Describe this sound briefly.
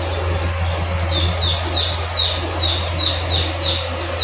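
A flock of Japanese Shamo chicks, about 10 to 15 days old, peeping.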